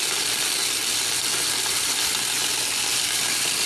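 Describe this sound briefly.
Small electric branch chipper running with a steady motor hum while it cracks whole corn kernels: a continuous clattering, rattling hiss of kernels being chopped and thrown out.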